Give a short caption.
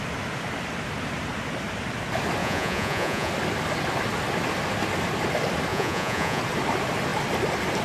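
Shallow stream running over stones and gravel, a steady rush of water.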